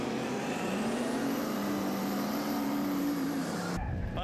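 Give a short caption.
A drag-racing Fox-body Mustang.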